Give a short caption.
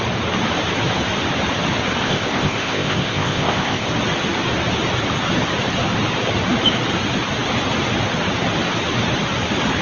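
Waterfall plunging into a rocky pool: a steady, unbroken rush of falling water.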